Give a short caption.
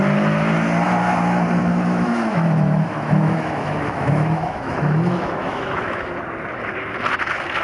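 Renault Clio rally car's engine revving hard, its pitch rising and falling again and again as the car is thrown through a tight course.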